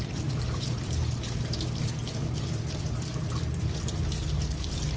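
Kitchen tap running steadily through a mesh strainer of seeds and splashing into a stainless steel sink, with a low steady hum underneath.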